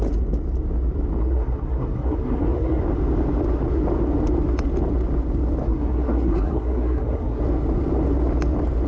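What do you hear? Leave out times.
Wind buffeting the microphone of a handlebar-mounted camera on a road bike riding at speed, a loud, steady low rumble. Faint scattered ticks sound over it.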